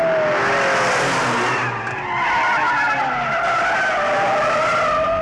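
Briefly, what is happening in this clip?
Car chase: tyres screeching and engines revving as cars swerve at speed, with police sirens wailing.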